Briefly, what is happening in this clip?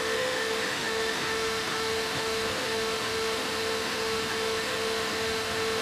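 High-speed server fans running inside a desktop PC case.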